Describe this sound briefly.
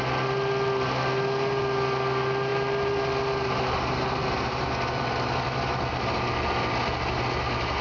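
Snowmobile engine running steadily under way, heard from the rider's seat.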